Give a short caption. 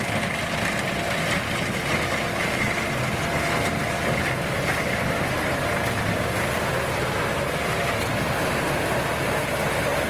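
Vervaet Beet Eater 617 self-propelled sugar beet harvester running steadily as it lifts beet.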